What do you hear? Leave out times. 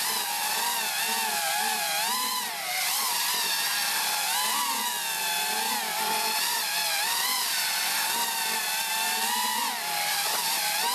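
Racing quadcopter's four brushless motors and propellers whining, heard from on board. The pitch keeps rising and falling as the throttle changes in flight.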